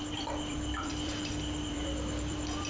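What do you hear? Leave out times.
Steel kitchenware being handled.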